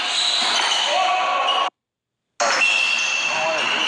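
Pickup basketball in a large gym: a ball bouncing on the hardwood and players' voices echoing around the hall. About two seconds in, the sound drops out to dead silence for under a second, then the same game sound resumes.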